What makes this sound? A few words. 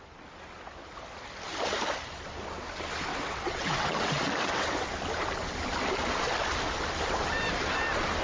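ocean waves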